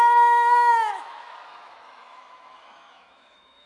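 A woman's singing voice holding one long high note without accompaniment, bending down and breaking off about a second in, then a fading, much quieter tail of crowd and stage echo.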